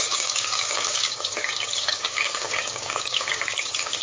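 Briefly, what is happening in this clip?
Sliced onion frying in hot oil with bay leaves and cumin seeds in an aluminium pressure cooker: a steady sizzling hiss full of small crackles that slowly eases off.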